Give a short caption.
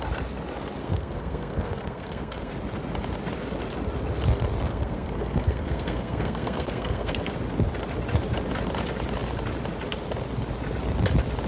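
Light, rapid ticking of a bicycle's freewheel hub as the bike coasts, over quiet street ambience.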